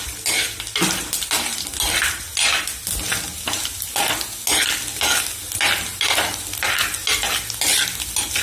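Chopped coconut pieces frying in hot oil with a steady sizzle, stirred with a stainless steel ladle that scrapes the pot about twice a second.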